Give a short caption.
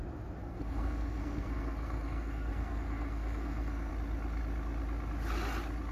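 Heavy diesel truck engine running steadily, heard from inside the cab while driving in traffic.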